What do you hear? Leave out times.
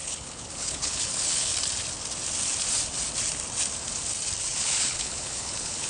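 Dry straw rustling and crunching in irregular crackles as a straw bale is tipped end over end and dragged across a straw-mulched bed.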